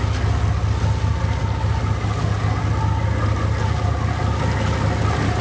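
Boat engine running steadily, a low drone, with water rushing and splashing past the hull.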